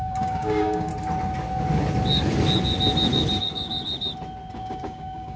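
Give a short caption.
Level-crossing warning alarm sounding one steady, unbroken tone over the low rumble of idling motorcycle engines.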